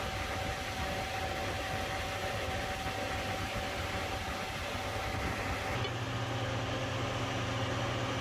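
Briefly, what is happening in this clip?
A 2007 GMC Denali's engine idling steadily.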